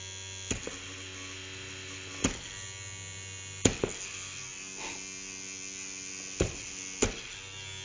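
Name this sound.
electric toothbrush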